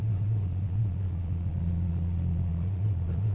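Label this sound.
hum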